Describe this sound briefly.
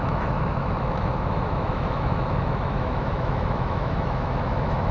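Semi truck's diesel engine idling: a steady low rumble.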